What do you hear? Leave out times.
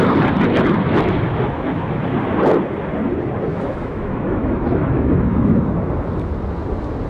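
Jet noise from a Blue Angels F/A-18 Super Hornet, whose twin engines grow louder as it approaches low.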